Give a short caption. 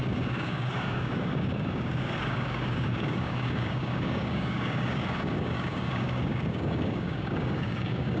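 Vehicle engines running with a steady low drone under a hiss of wind and road noise.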